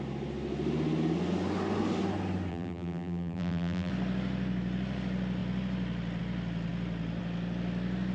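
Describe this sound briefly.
Vehicle engine running under way, a steady drone.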